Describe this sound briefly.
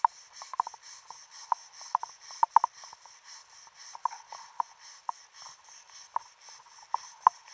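Wire brush scrubbing concretion off a wreck's propeller underwater, heard as irregular sharp scraping clicks, sometimes in quick clusters, over a faint steady hiss.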